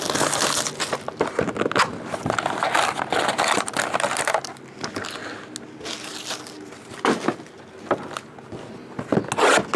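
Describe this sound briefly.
Clear plastic shrink-wrap being torn and peeled off sealed trading-card boxes, crinkling and crackling in irregular bursts, with the cardboard boxes handled and scraped against each other.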